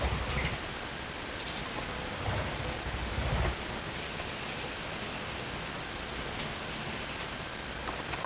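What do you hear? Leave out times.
A steady high-pitched whine of two unchanging tones over a constant hiss.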